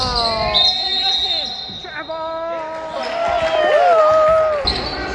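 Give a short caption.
Live high-school basketball game in a gym: the ball bouncing on the hardwood court, sneakers squeaking, and players' and spectators' voices echoing in the large hall.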